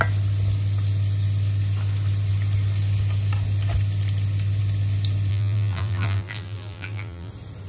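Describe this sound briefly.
Oil sizzling as breaded patties and noodle-wrapped balls shallow-fry in a pan, with a few sharp clicks of metal tongs against the pan as the pieces are turned.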